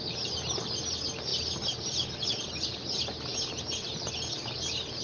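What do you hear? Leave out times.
A crowd of day-old chicks peeping together, many short, high, falling chirps overlapping continuously. The sound is faint.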